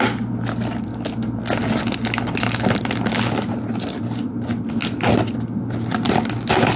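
Clear plastic shrink wrap crinkling and tearing as it is pulled off a trading card box: irregular crackles with sharp snaps, the loudest about half a second in and again near the end.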